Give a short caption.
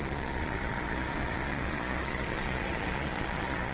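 Diesel semi-truck engine idling: a steady, even low rumble.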